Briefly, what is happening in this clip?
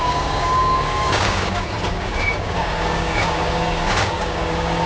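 Mitsubishi Lancer Evolution IX rally car's turbocharged four-cylinder engine heard from inside the cabin at full stage pace, its pitch climbing and dropping again and again through gear changes and corners. Sharp cracks are scattered throughout.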